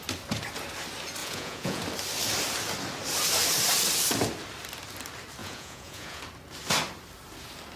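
A large wrapped futon rustling as it is carried into the room and set down, with a few light knocks. One sharp click comes about six and a half seconds in.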